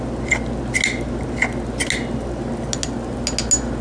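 Pilot Con-70 push-button converter being pumped to draw ink up through the nib: light clicks about twice a second as the plunger is pressed and let spring back, then several quicker, fainter ticks near the end.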